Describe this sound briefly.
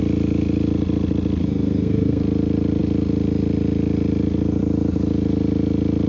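Dirt bike engine idling steadily.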